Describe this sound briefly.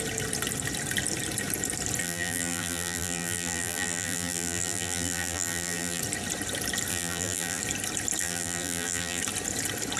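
Aquarium aeration bubbling steadily, a continuous stream of small bubbles with water trickling and dripping.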